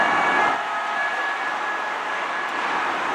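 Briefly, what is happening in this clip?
French two-tone emergency siren alternating between a high note and a low note.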